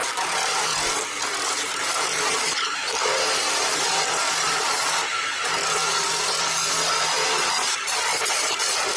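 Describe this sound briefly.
Record Power wood lathe spinning a resin pen blank while a hand-held turning tool cuts it, a steady scraping noise of shavings being peeled off.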